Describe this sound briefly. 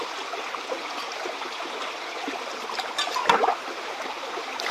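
Shallow stream running steadily over rocks.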